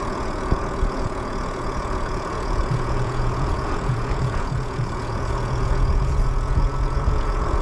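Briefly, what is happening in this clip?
Lyric Graffiti e-bike riding along a paved path: steady tyre and wind rumble with a faint motor hum.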